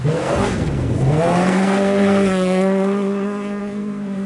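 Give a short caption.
Rally car engine at full throttle on a gravel stage: the revs climb, dip briefly at a gear change, climb again and hold high and steady.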